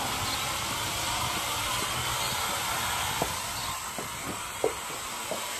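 A toy-grade quadcopter's small electric motors and propellers running steadily as it flies, heard as an even hissing whir. A few light taps come in the second half.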